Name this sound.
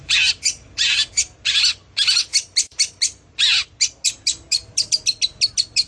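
shrike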